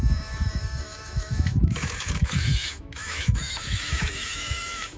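Huina 1569 1:16-scale RC bulldozer's electric track motors and gearboxes whining as it drives. The whine stops briefly twice and starts again, with low knocks as the blade pushes snow and ice.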